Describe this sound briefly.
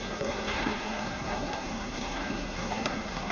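Indistinct conversation of several people in a large, echoing hall, over a steady low hum.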